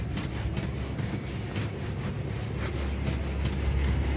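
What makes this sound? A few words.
cloth rubbing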